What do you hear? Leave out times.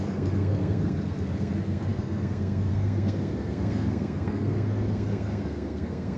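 Off-road vehicle engine running steadily.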